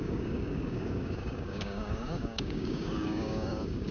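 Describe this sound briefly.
Onboard sound of a KTM EXC two-stroke enduro motorcycle being ridden, the engine rising and falling in pitch over and over as the throttle opens and closes and the gears change.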